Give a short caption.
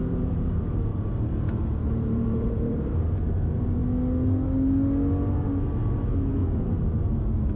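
Porsche 997 GT3 RS naturally aspirated flat-six heard from inside the cabin, pulling at moderate revs. The engine note rises and falls again and again as the car speeds up and eases off through a run of bends. A steady low road rumble sits underneath.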